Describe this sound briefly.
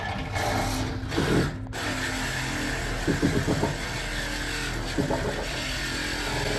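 Cordless reciprocating saw cutting through a car's exhaust pipe to remove the muffler.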